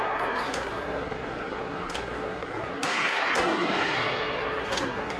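Gunshots inside an indoor shooting range: several sharp reports at uneven intervals, the loudest about three and a half seconds in. Each rings into a dense, continuous echo that never dies away between shots.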